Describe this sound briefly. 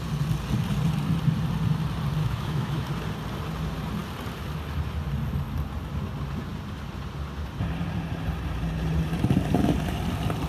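OO gauge model trains running on the layout.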